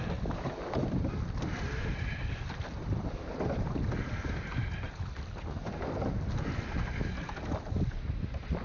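Wind buffeting the microphone over open-sea chop and water washing against a rowing boat's hull. A brighter swish comes back about every two and a half seconds, in time with the oar strokes.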